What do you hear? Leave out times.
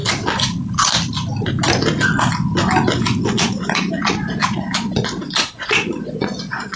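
Close-miked chewing and eating.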